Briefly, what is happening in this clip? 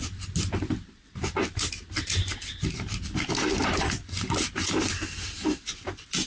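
A flat metal knife being worked and pried between a glued fretboard and an Epiphone Les Paul neck to separate them, giving irregular scraping and clicking from wood, glue and steel.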